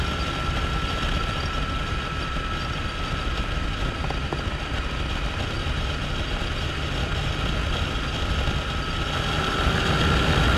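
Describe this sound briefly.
Yamaha motorcycle engine running at road speed with a steady high tone and a hiss of tyres on wet pavement.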